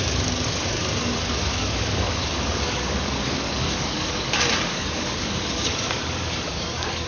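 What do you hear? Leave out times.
Vintage Lisbon tram running on curved street track: a low rumble from its motors and wheels that slowly fades.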